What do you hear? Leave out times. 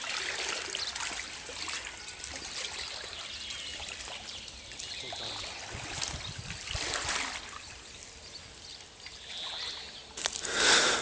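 Shallow stream water trickling and sloshing around a wading angler's legs.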